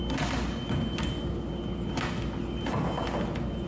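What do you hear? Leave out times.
Light clicks and rustling of electrical wires being handled while a wire nut is twisted onto the spliced heater leads.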